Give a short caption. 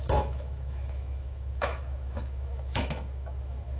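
Scattered sharp metal clicks and taps of a hand tool working at the differential cover of a Ford 8.8 rear axle, loosening it to drain the gear oil, over a steady low hum.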